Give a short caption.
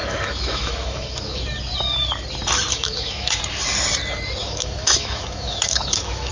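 Close-up eating sounds: short, sharp sucking slurps and lip smacks, scattered irregularly, as cooked snails are sucked from their shells and eaten with rice. Chickens cluck in the background.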